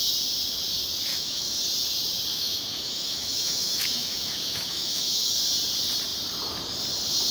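Loud, steady high-pitched buzzing chorus of large forest insects, swelling and fading a few times before cutting off suddenly near the end.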